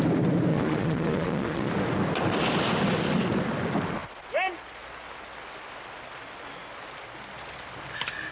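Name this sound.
water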